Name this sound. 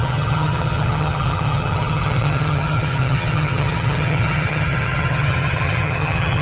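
tractor engine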